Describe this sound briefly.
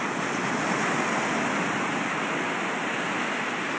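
Small waves breaking and washing up a sand beach, the noise rising and falling with each wave.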